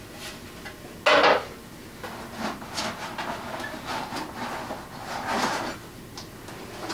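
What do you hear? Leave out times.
Handling sounds from a telescope dew shield being pulled off the front of the optical tube.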